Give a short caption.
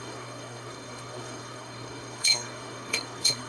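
Metal spoon clinking against ceramic plates and bowls.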